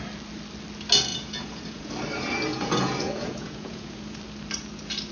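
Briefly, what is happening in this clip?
Metal tongs clinking against a stainless-steel pot while lifting battered chicken out of hot frying oil, the oil sizzling.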